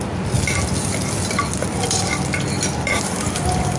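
Steel spoon stirring whole spices frying in ghee in an aluminium pressure cooker: a light sizzle with repeated short clinks and scrapes of the spoon against the pot.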